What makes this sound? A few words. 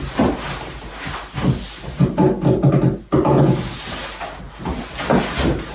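wooden table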